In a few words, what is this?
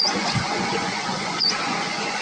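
bird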